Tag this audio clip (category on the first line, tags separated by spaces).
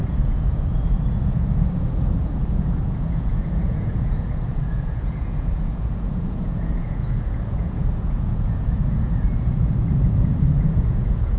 Soundscapes > Nature
nature Dendrophone modified-soundscape natural-soundscape sound-installation soundscape weather-data artistic-intervention alice-holt-forest data-to-sound raspberry-pi phenological-recording field-recording